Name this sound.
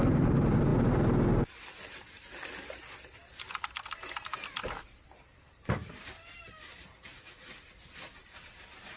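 cat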